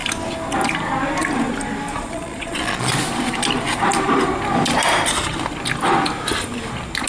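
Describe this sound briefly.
A person eating rujak, chewing pieces of fresh fruit, with a metal spoon scraping and clinking against the bowl.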